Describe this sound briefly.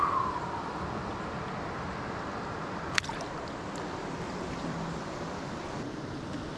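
Steady rushing of a stream running over rocks.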